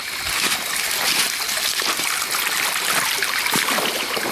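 Footsteps crunching through dry leaf litter and gravel on a creek bed, a quick irregular run of crackles and crunches.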